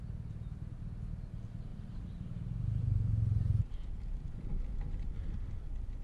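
Wind rumbling on the microphone, growing louder. About halfway through it changes suddenly to wind and road noise from a bicycle climbing on asphalt, with scattered light clicks.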